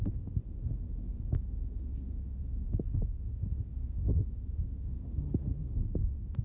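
Low, steady rumble of a moving car heard from inside the cabin, with irregular knocks and thumps scattered through it, one stronger knock about one and a half seconds in.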